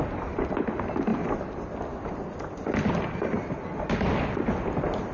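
Aerial firework shells bursting in a display: a string of bangs and crackles, with the loudest bangs about three seconds in and again just after four seconds.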